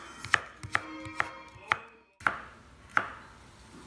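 Kitchen knife chopping carrots into thin strips on a plastic cutting board: about seven sharp knocks of the blade on the board, roughly two a second, with a brief break just past halfway.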